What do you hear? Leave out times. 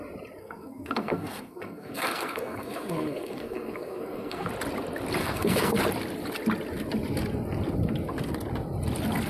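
Fishing line and net hauled into a small wooden boat, with a run of knocks and thumps on the wooden hull and deck.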